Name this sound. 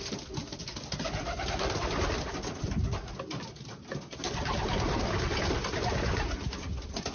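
pigeon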